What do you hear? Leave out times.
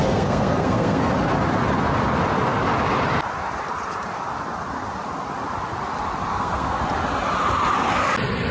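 Road traffic on a highway with rushing noise on the microphone.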